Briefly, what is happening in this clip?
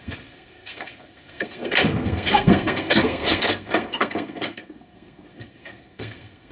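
Wooden shed door being unlatched and pulled open.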